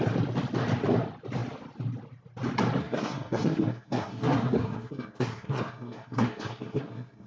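Irregular thuds and smacks of kicks landing on free-standing heavy bags, many close together and overlapping.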